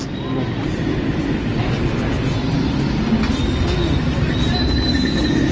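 Steady low rumble of road traffic, with a faint high whine coming in about three and a half seconds in.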